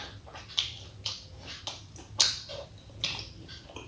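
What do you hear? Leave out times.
Close-up mouth sounds of someone chewing soft steamed vegetable momos (dumplings): irregular wet smacks and clicks.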